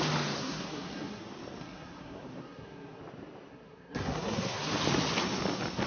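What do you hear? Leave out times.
Wind buffeting the microphone over a faint, steady high whine of aircraft engines on a carrier flight deck.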